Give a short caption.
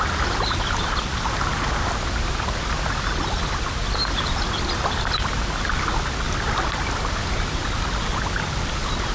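River water lapping steadily against the rocks of a stone groyne.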